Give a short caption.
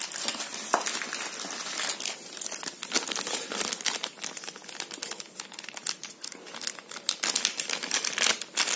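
Small plastic hardware bags crinkling as the handguard parts and bagged bolts are handled, in two long stretches with a quieter pause between.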